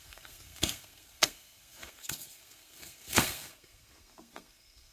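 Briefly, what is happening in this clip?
Bamboo culm being chopped with a blade.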